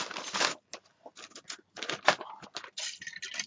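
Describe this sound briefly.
Small antique bronze iron filigree pieces being handled and set down on a card.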